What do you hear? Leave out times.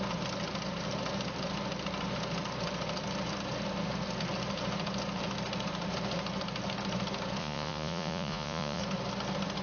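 Tractor engine running steadily under load while driving an AFT 45 chain trencher, whose digging chain churns through turf and soil.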